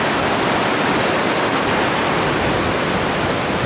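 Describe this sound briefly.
Stream water cascading over rocks in a small waterfall.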